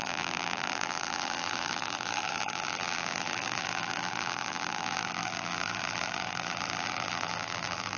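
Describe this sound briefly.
John Deere 8100 tractor's 7.6-litre six-cylinder turbo diesel running steadily.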